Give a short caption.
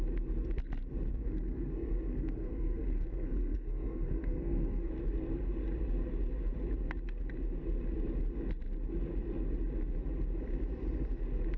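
Steady rush and rumble of wind and road noise on the microphone of a camera mounted on a road bike's handlebars, riding in a group of cyclists on asphalt. A few short, sharp clicks stand out along the way.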